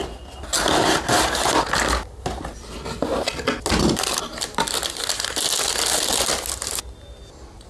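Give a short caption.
A cardboard toy box being slit open with a utility knife and its paper and plastic packing handled: irregular bursts of crinkling and tearing.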